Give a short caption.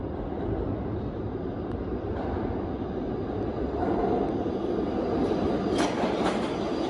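2023 Kawasaki R211A subway train arriving and running past along an underground platform.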